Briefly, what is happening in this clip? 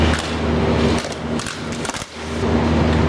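Steady machinery hum of an indoor ski hall.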